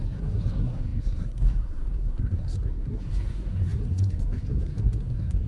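Steady low engine and tyre rumble inside a moving car's cabin, with talk radio playing underneath it.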